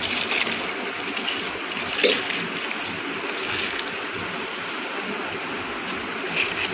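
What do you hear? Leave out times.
Thick brownie batter being poured and scraped out of a plastic mixing bowl into a lined steel bowl: soft scraping with a few light knocks over a steady hiss.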